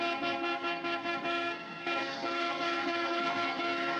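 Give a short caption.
The steady rush of a car driving in rain.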